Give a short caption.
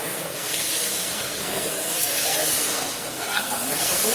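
Indistinct chatter of a group of students talking over one another in a gym hall, with no single voice standing out.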